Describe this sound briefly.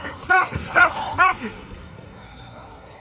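A basketball being dribbled on a gym floor, with bursts of sneaker squeaks as players cut and stop, three loud flurries of them. Voices carry in the background, and the sounds echo in the large hall.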